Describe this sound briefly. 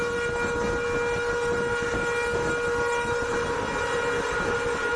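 Locomotive horn held in one long unbroken blast of almost half a minute, over the rumble and wind of the moving train.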